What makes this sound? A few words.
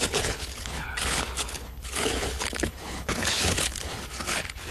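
digging tool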